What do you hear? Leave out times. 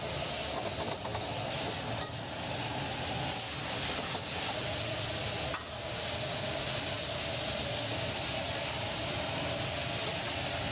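Stir-frying in a wok over a high gas flame: sizzling and a steady flame rumble, with a metal ladle clanking and scraping against the wok many times.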